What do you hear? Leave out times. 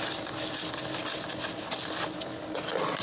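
Plastic motor-oil bottle handled in nitrile-gloved hands: sharp clicks as the red cap comes off its spout, with crinkly rustling of the gloves and bottle. A faint steady hum runs underneath.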